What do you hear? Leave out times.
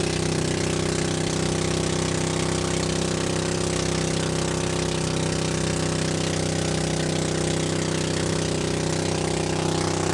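Small fishing boat's engine running steadily at a constant speed.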